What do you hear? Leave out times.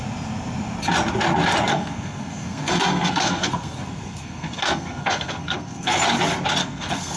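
Heavy diesel construction machinery running steadily.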